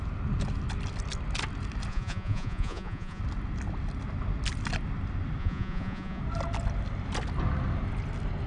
Plänterwald, Berlin, Germany - lapping waves, concrete wall, cement factory
river Spree
Sonopoetic paths Berlin